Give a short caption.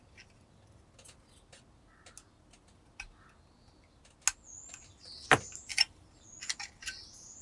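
Hobby scalpel cutting and scraping flash off a thick styrene plastic model part.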